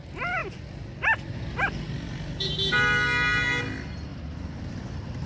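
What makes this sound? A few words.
puppy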